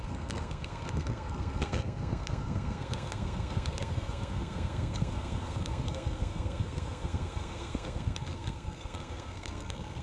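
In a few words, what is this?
wind noise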